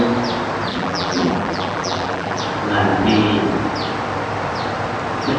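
A bird chirping over and over in short, falling high notes, about two or three a second, with a faint man's voice heard briefly at the start, about two and a half seconds in, and near the end.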